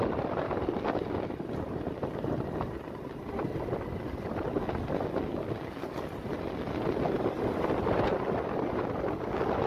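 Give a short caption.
Wind rushing over the microphone of a moving vehicle, mixed with the vehicle's engine and road noise, swelling in louder gusts several times.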